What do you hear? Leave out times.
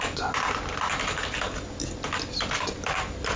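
Typing on a computer keyboard.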